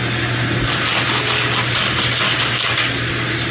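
A metal kitchen utensil scraping and knocking against a container in a quick series of short strokes, with one more stroke near the end, over a steady low hum.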